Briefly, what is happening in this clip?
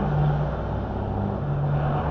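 Car engine and tyre noise heard from inside the cabin as the car pulls away from a crawl and speeds up.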